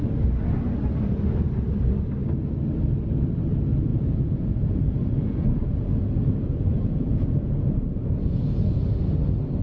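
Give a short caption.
Steady low rumble of an EN71 electric multiple unit heard inside the passenger car as it pulls into a station.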